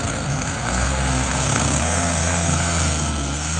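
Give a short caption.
String trimmer running steadily while it cuts grass, its motor pitch wavering slightly as the load changes.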